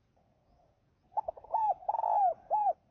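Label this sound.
dove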